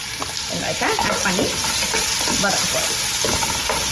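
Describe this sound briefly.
Roughly chopped onions sizzling steadily in hot oil and ghee in a heavy-bottomed pan, being sautéed towards light golden brown.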